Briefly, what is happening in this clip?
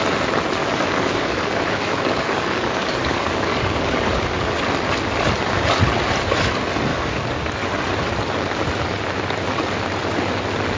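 Heavy rain falling steadily onto a flooded street, a continuous hiss of drops striking standing water.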